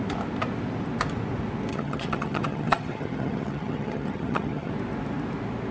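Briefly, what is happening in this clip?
Guangri machine-room-less elevator car travelling upward, with a steady low running rumble.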